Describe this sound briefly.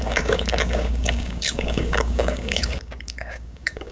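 Close-miked biting into and chewing a ttungkaron, a fat Korean macaron, its crisp shell crackling.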